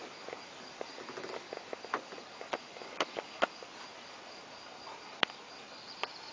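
Outdoor ambience: a steady, high, evenly pulsing insect chirp, with scattered sharp clicks and ticks, the loudest one a little over two-thirds of the way in.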